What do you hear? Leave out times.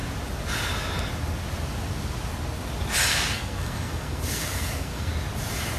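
A man breathing hard from the effort of a leg-lift core exercise.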